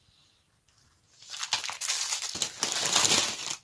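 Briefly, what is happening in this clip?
Small plastic sachets of diamond-painting drills crinkling as a hand rummages through them.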